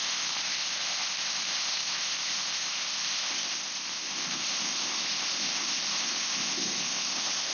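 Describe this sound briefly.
Chicken strips sizzling steadily on a hot ridged grill pan, with a few small crackles.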